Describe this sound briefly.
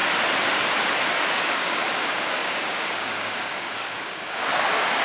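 Jion Falls pouring into its plunge pool: a steady, full rushing of falling water.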